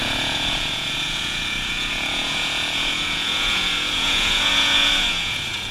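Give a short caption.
Yamaha Raptor 350 ATV's single-cylinder engine running under way on a trail ride, its note rising and falling with the throttle.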